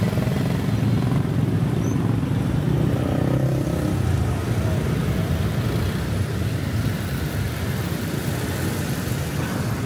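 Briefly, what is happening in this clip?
Motorcycle riding through city traffic: its engine and the road noise run steadily, with other cars and motorbikes around.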